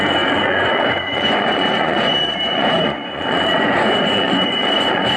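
Tecsun S-2000 shortwave receiver tuned to 4865 kHz, giving out dense static with a steady high whistle near 3 kHz, the heterodyne from the neighbouring station on 4862 kHz. The noise dips briefly twice as the signal fades.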